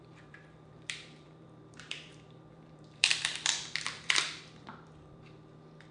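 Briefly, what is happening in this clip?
King crab leg shell being snipped with kitchen scissors and broken open by hand: a run of sharp cracks and crunches.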